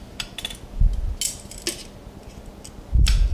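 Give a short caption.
Kitchenware being handled.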